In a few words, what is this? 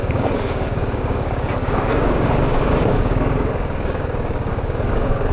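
motorcycle engine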